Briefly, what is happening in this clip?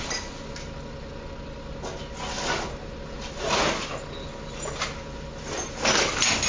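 Mixed waste knocking and clinking in a compactor hopper, bottles and cans rattling against each other and the metal walls.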